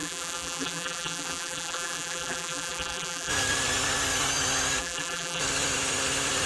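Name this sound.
motor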